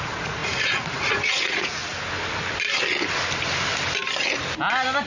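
A spatula stirring and scraping shredded cabbage and potatoes frying in a large metal wok, over a steady sizzle, with uneven scrapes against the pan.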